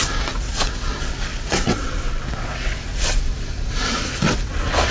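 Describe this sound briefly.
Steel bricklaying trowel scraping and spreading mortar on concrete blocks.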